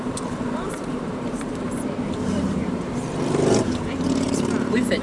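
Vehicle travelling at road speed, heard from inside the cabin: a steady engine hum and road noise, swelling louder about three and a half seconds in.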